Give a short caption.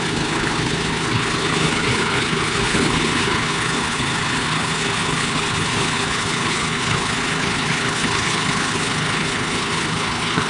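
Generator-driven, air-assisted fog cannon on a dust-suppression truck running.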